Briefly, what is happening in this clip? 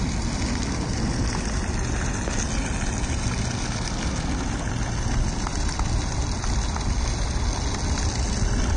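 Wind buffeting the microphone over a steady hiss of outdoor water noise.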